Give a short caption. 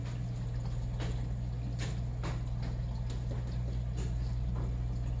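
Saltwater aquarium's filtration running: a steady low pump hum with water trickling and scattered faint drips.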